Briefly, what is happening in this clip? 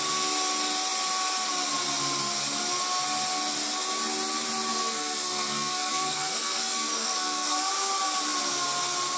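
Air-hose-fed random orbital sander running steadily with a 3000-grit foam disc, wet sanding the painted clear coat of a car hood. It gives a steady whine over a high hiss, and the whine dips slightly in pitch now and then as the pad is pressed against the panel.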